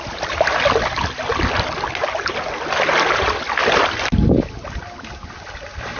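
Wind buffeting the microphone with a rough outdoor noise, then one heavy thump about two-thirds of the way through, after which it turns much quieter.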